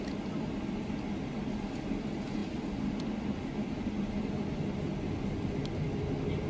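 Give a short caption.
Steady low cabin rumble inside a Boeing 777-300ER lining up on the runway.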